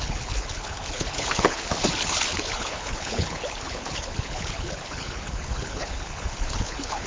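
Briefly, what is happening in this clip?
Choppy river current rushing and splashing around a kayak, with a few sharper splashes.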